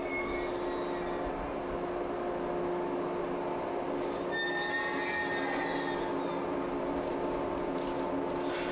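Shinano Railway 115-series electric train: a steady hum from the train, with a brief squeal of wheels on the rail about four and a half seconds in.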